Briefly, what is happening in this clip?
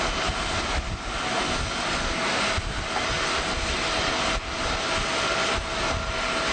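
Boeing 777-300ER's GE90-115B turbofan engines at takeoff power on the takeoff roll.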